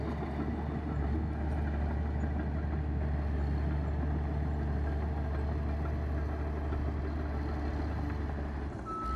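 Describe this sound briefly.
Heavy earthmoving machine's diesel engine running steadily.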